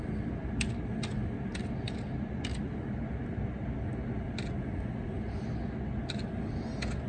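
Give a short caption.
About eight separate computer keyboard keystrokes, spaced irregularly, as a Windows login password is typed in. Under them runs a steady low hum.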